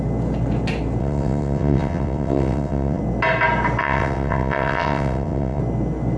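Cosmetic bottles, tubes and packaging handled and set down on a glass tabletop: a few light clicks, then a cluster of clinks and rattles around the middle, over a steady low hum.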